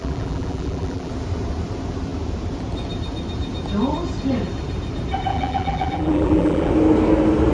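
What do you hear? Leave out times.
Inside a Singapore MRT subway carriage.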